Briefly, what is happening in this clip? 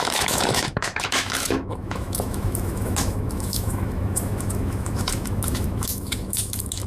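Hands squeezing clear slime packed with small beads, with soft clicks and crackles.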